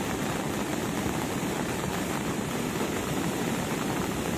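Cold lahar (volcanic mudflow) flood rushing down a river channel: a steady, deep rumbling of churning muddy water and rolling debris, the flow at high and rising discharge.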